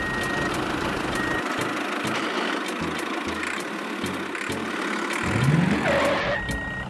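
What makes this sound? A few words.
reversing truck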